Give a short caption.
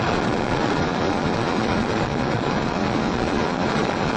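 Steady rushing noise of the MiG-29UB's jet engines and airflow, heard from inside the cockpit in flight.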